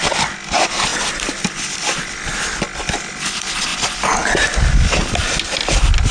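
A cloth towel rubbing and wiping a clear plastic fish measuring board, with scattered clicks and knocks as the plastic is handled. Low thumps and rumbles come in during the second half.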